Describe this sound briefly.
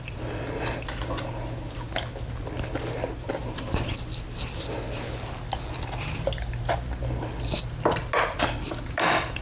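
Close-up eating sounds: irregular chewing and crunching, with a fork clicking and scraping on a ceramic plate.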